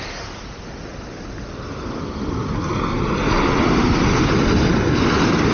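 Sea waves on a pebble beach: the surf dies down briefly, then the next wave builds and breaks into foam, swelling to a loud rushing wash in the second half.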